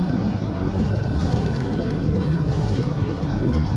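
Steady road noise inside a car cruising at highway speed: a low rumble of tyres, engine and wind, with a faint steady high whine.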